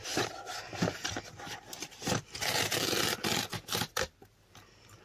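Cardboard postal box's tear strip being ripped open: a loud rasping tear of cardboard lasting about two seconds, starting a little over two seconds in, after a few light knocks from handling the box.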